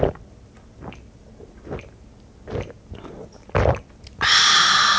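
A person gulping beer from a can, about five swallows roughly a second apart. This is followed by a loud, breathy 'ahh' of satisfaction after the drink, which fades away.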